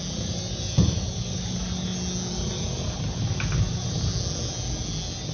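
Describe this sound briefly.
Small battery-powered Wild Mouse cat toy running, its motor making a low, rattly buzz as it skitters on a wooden floor.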